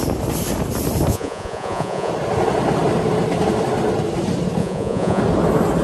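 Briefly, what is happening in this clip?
A passenger train running along the track, heard from beside a carriage: the continuous noise of wheels on rails and rushing air, with rail clatter.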